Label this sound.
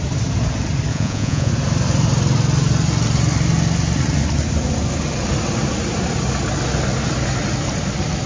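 motor vehicle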